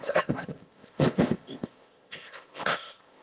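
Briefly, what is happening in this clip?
Scattered sharp knocks and a short scraping rustle as the rubber belt and steel frame of a farm belt elevator are handled.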